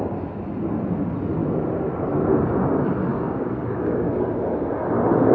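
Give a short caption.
Twin-engine jet airliner climbing overhead after takeoff.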